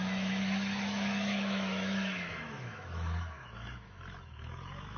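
Nissan GU Patrol ute's turbocharged TD42 straight-six diesel revving hard under load, held steady at high revs for about two seconds, then the revs drop away and stay lower before climbing again near the end.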